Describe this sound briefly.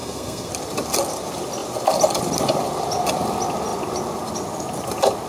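Small songbirds at a feeding station.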